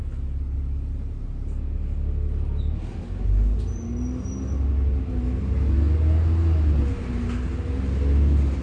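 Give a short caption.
Bus engine and drivetrain heard from inside the passenger cabin: a steady low rumble.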